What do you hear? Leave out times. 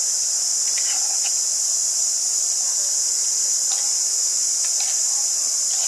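Steady high-pitched drone of insects, with scattered clicks and taps from a knife on a wooden cutting board and a metal spoon against a bowl as raw beef is cut and mixed.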